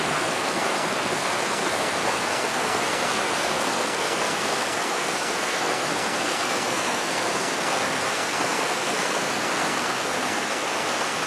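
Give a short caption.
Water of a shallow stream rushing and splashing over rock in a small cascade: a steady, loud rush.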